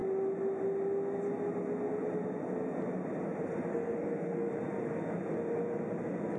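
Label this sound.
jet engine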